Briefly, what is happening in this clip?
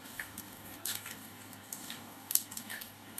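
Hands rubbing salt and turmeric into pieces of stinging catfish in a ceramic bowl: soft wet squishing with irregular small clicks of fish against the bowl, over a steady low hum.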